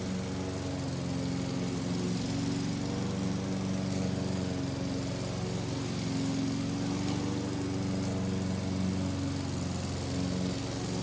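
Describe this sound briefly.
Gasoline walk-behind push mower running steadily while cutting grass, its engine note wavering slightly.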